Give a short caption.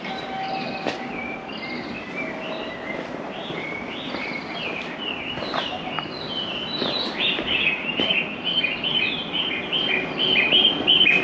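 Songbirds chirping and singing, many short sliding notes.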